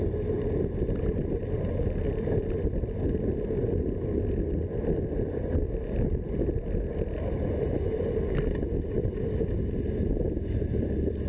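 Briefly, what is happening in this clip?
Wind rushing over the microphone of a camera on a moving bicycle: a loud, steady, low rumble of noise with no clear engine note.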